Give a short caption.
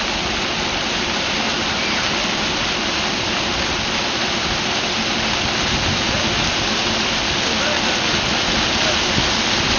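Many floor-level fountain jets shooting up and splashing back onto wet paving: a steady hiss of falling water.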